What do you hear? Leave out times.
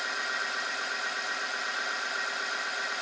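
Oil-film wear tester running under load: its electric motor drives the spinning shaft while the weighted test sample rubs against it in 0W-30 engine oil. It makes a steady, unchanging mechanical whine with a strong high tone.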